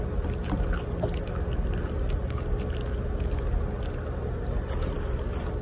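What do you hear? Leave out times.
A person eating, biting and chewing food.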